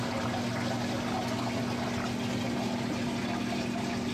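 Saltwater aquarium's pump humming steadily, with the even hiss of circulating water.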